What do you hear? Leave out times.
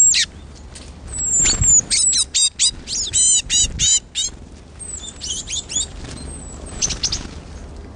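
Tits, great tits among them, calling busily: many short high chips and thin falling whistles.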